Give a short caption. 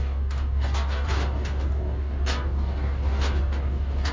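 Kubota tractor's diesel engine running steadily at a constant speed.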